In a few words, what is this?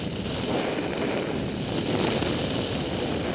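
wind noise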